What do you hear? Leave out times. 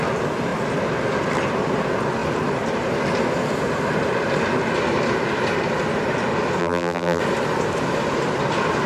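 Steady mechanical drone of a large offshore vessel's engines and thrusters as the ship moves slowly past at close range.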